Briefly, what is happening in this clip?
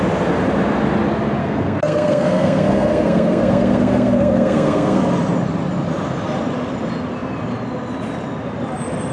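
Heavy diesel articulated trucks hauling shipping containers pass close by in steady traffic, their engines pulling under load amid tyre and road noise.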